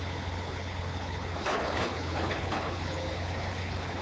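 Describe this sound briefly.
Komatsu PC490LC excavator's diesel engine running steadily with a low hum, while its demolition grapple crunches and clatters against boards and brickwork as it grips and pulls debris out of a wall.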